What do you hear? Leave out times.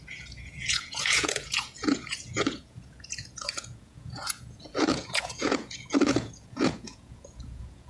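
Mouthfuls of refrozen powdery ice being crunched and chewed, in runs of rapid crunches with short pauses between them.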